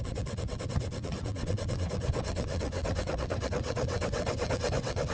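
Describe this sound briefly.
Wooden graphite pencil shading on paper: continuous quick back-and-forth scratching strokes, broken by a few short pauses where the pencil lifts off.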